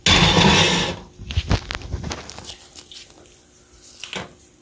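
Crispy fried fish crunching: a sudden, loud tearing crunch lasting about a second, then a few light clicks and taps.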